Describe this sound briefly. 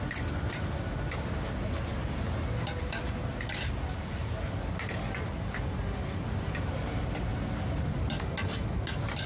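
Two metal ladles scraping and clanking irregularly against a large wok as kuey teow noodles and bean sprouts are stir-fried, with the food sizzling underneath.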